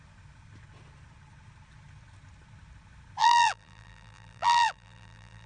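Common raven calling three times, about a second apart, starting about three and a half seconds in; each call is short and loud, rising then falling in pitch.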